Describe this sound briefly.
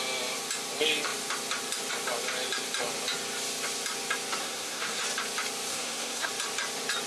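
Food frying in a deep fryer: hot oil sizzling and crackling steadily, over a constant mechanical hum.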